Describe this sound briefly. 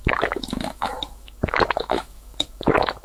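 Close-miked eating: crunchy bites and chewing of a fried pastry crust, with many small crackles.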